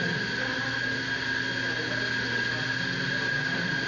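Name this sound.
electric motor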